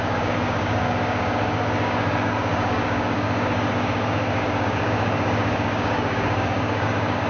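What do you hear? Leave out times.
A train's diesel engine running steadily with a low hum.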